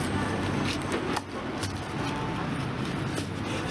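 Street traffic running steadily in the background, with a few sharp knocks: one about one and a half seconds in, another just after, and one more about three and a half seconds in.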